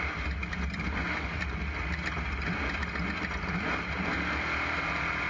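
Off-road race vehicle's engine running hard at speed on a dirt track, its pitch rising and falling with the throttle, with scattered knocks and rattles from the rough ground.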